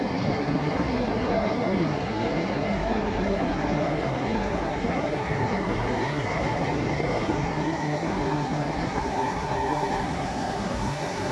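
Electric Rodalies commuter train running through an underground station: a steady loud rumble of wheels and motors with a low hum, and a whine that falls in pitch near the end.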